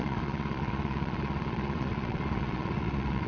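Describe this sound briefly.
A small portable sawmill's gasoline engine, about 10 horsepower, running steadily as the mill saws a poplar log.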